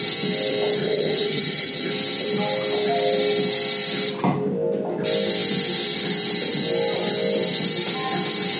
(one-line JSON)
{"title": "Tatu studio, Cara Urosha, Belgrade", "date": "2011-06-15 17:12:00", "latitude": "44.82", "longitude": "20.46", "altitude": "92", "timezone": "Europe/Belgrade"}